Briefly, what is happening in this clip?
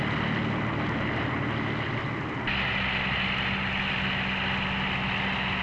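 Steady drone of a boat's engine running, with a hiss over it.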